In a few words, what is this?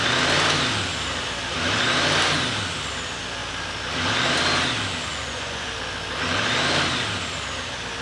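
truck engine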